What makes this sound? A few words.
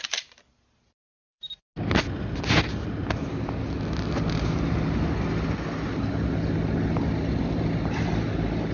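street ambience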